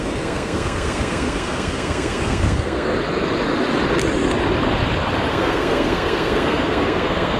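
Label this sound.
river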